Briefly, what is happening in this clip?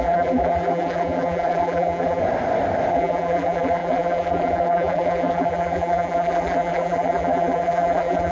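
Stream water rushing steadily over rocks.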